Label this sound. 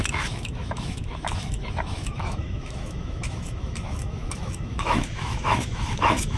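grinding stone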